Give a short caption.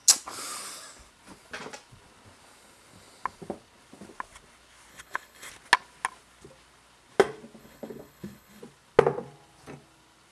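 Scattered light knocks and clicks of things being handled.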